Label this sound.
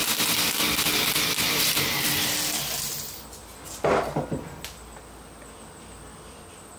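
rotary tool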